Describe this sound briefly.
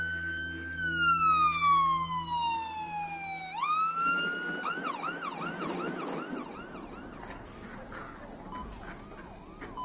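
Emergency vehicle siren.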